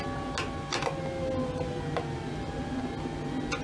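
A handful of light, sharp clicks, scattered and unevenly spaced, from a screwdriver snugging the speaker screws on a plastic control-box mount of a Garrett AT Pro metal detector. Faint steady tones hum underneath.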